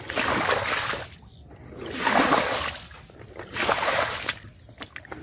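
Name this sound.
water splash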